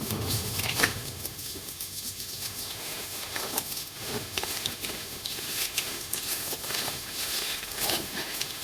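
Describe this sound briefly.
Water running into a laundry tub while wet clothes are sloshed and squeezed by hand in the rinse water, with small splashes.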